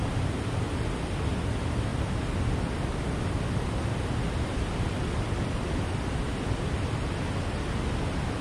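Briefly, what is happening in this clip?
Water rushing steadily through the dam, an even unbroken noise with a deep low end.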